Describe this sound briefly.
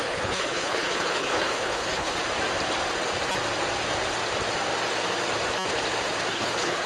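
Steady hiss of heavy rain falling.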